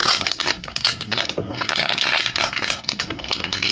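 Plastic wrapper of a KitKat matcha bar crinkling as it is pulled and torn open by hand: a dense run of irregular crackles.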